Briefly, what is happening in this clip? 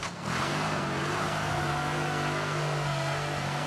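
Formula Offroad buggy's engine held at high revs under full throttle as the buggy climbs a steep dirt hill with its wheels spinning.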